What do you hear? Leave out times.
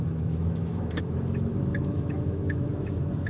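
Car engine and road rumble heard from inside the cabin while driving.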